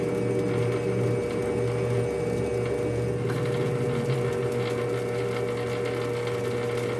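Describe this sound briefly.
Metal lathe running steadily while a parting tool cuts off a spinning 12L14 steel stud, a constant motor and drive hum with a steady tone.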